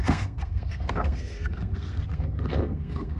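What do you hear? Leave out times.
Pages of a picture book being handled and turned: faint, irregular paper rustling and scraping.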